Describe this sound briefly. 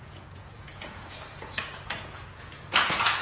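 A plastic water bottle crackling and crunching as a corgi bites and tugs on it.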